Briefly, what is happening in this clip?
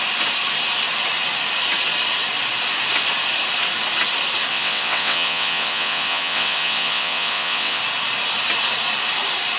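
A steady, loud hiss, like rushing air, with a few faint scattered clicks as the engine is turned over by hand with a long wrench.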